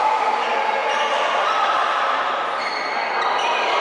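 Badminton hall during play: a steady noisy hall background with short squeaks of shoes on the court floor and a few sharp racket hits on the shuttlecock, the last near the end.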